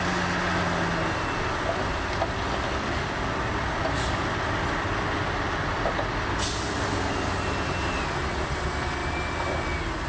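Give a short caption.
Heavy diesel earthmoving machinery (dump trucks and a wheel loader) running steadily.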